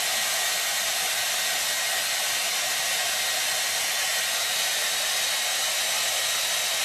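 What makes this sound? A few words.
hair dryer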